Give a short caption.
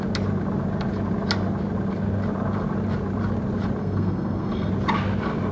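Steady low electrical hum of lab equipment, with scattered faint small clicks of a coaxial connector nut being threaded by hand onto a network analyzer's test port.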